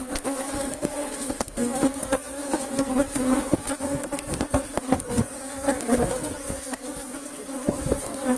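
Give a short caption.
Honey bees buzzing in a dense, steady drone around an opened hive, with single bees' pitch rising and falling as they fly close past.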